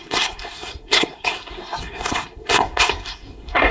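A deck of tarot cards being shuffled by hand: an irregular run of soft card snaps and slides, the loudest just before the end.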